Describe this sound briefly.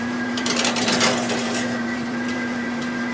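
Glass baking dishes slid onto an oven's wire rack, scraping and clattering in two bursts.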